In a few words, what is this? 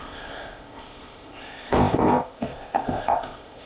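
dish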